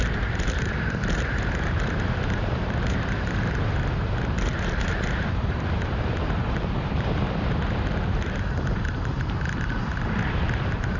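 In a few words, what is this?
wind noise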